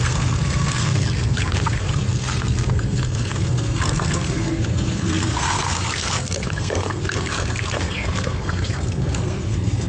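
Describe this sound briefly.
Dry sand-and-cement chunks crumbling in the hands: a steady run of gritty crackling and crunching, with grit and crumbs trickling and pattering into a tub of water.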